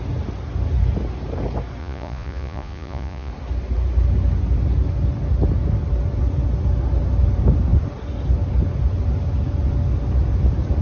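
Drift ice cracking and knocking against the hull of the Garinko-go III icebreaking boat as it pushes through the pack. A few separate cracks and thuds stand over a steady low rumble, with wind on the microphone.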